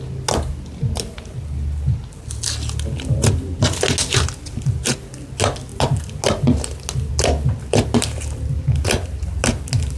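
Thick green floam butter slime, made with foam beads and modelling clay, squished and poked by hand: irregular sharp wet pops and crackles, thickest about three and a half to four and a half seconds in.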